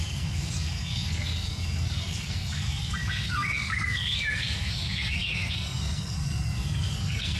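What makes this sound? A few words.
animal calls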